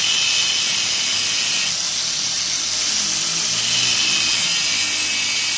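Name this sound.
angle grinder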